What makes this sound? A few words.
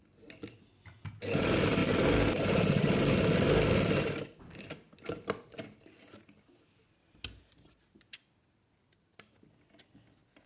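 sewing machine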